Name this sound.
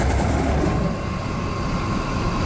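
diesel engine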